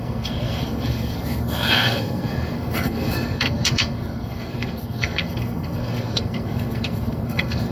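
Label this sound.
hand handling parts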